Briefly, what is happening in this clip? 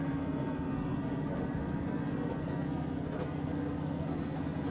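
Steady diesel engine drone and running noise heard inside a JR Shikoku 2000 series tilting diesel railcar under way. The engine note shifts a few times.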